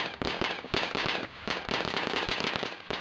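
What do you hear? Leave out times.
Epic Fireworks Crazy Crickets, a small gold-crackle ground fountain, going off: a dense, continuous crackle of many sharp little pops that swells and eases in clusters.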